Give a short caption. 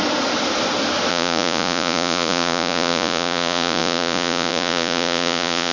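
Steady rushing hiss, even and unchanging like static or surf, starting abruptly out of silence.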